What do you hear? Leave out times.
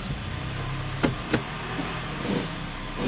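2015 Toyota RAV4 idling with its CVT in gear, heard from inside the cabin while the selector is worked through its positions to flush fresh transmission fluid through the valve body.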